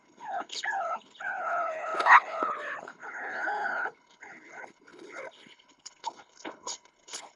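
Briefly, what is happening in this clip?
American Bully puppies whining and whimpering.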